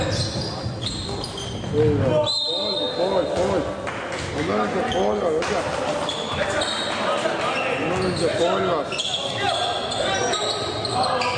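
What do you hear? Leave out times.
Basketball game in an indoor gym: a basketball bouncing on the hardwood court, with players' voices calling out.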